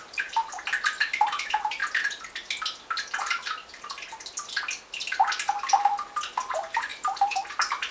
some desolate well with stench of dead beaver inside
20 January 2011, ~12:00